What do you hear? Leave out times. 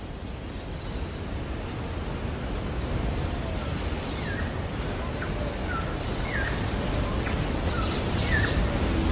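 Small birds chirping in short, scattered calls over a steady outdoor background hiss, fading in from silence and growing steadily louder.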